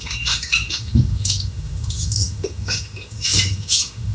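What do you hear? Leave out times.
Close-up eating sounds: chewing with many small, irregular clicks and light taps of forks on plates, over a low steady hum.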